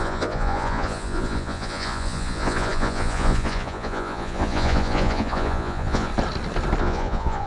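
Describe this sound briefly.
Mountain bike ridden fast down a dirt-and-rock trail, heard from a camera on the bike or rider: a steady rumble of wind on the microphone and tyres rolling over dirt and roots, with frequent knocks and rattles as the bike hits rocks and bumps.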